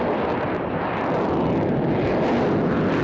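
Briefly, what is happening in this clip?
Twin-engine carrier jet fighter's engines.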